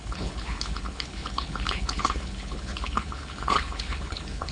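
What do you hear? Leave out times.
Two Papillon puppies eating soft food from a glass bowl.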